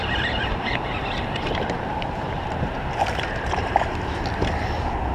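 Steady rushing background noise of a small boat out on open water, with a few faint clicks and taps.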